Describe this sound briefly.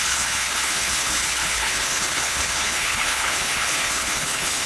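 Oxy-fuel cutting torch hissing steadily as it cuts through a steel plate.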